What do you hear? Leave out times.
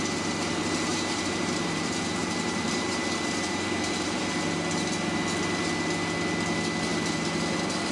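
Plastic recycling plant machinery running steadily: a continuous electric motor hum with a thin high whine over it.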